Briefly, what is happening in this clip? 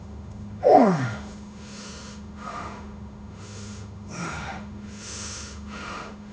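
A man breathing hard in quick, rhythmic breaths while straining through a set of barbell lifts.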